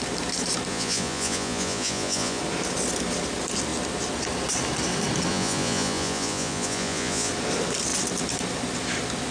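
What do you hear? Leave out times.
Folded origami paper crinkling and rustling faintly as fingers pinch and shape it, in scattered small crackles and clicks that come in clusters.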